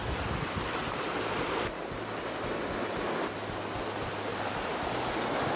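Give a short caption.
Shallow, fast river current rushing over a rocky bed, a steady roar of water, with some wind on the microphone.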